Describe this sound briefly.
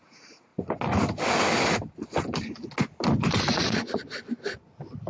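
Young kittens crawling over a plush blanket: the fabric rustles and scrapes in several bursts.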